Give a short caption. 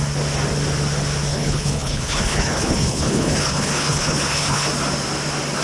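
Self-service high-pressure washer running: the steady hiss of the water jet spraying a motorcycle over a steady low hum from the pump.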